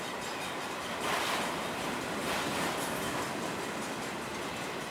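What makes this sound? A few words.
freight train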